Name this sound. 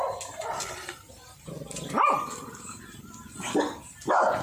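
dog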